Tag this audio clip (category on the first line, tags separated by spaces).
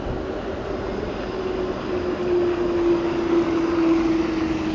Sound effects > Vehicles
tram vehicle transport